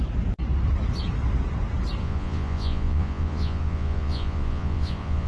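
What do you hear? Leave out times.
Steady low traffic rumble.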